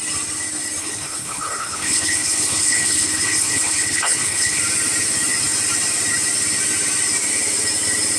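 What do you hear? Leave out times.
Vertical band sawmill slicing a weathered sengon log into boards: the blade runs with a steady high-pitched squealing whine over a hiss of cutting.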